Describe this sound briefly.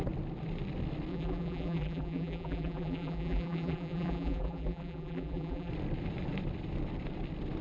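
Steady wind buffeting and rumble on the microphone of a camera carried on a mountain bike being ridden.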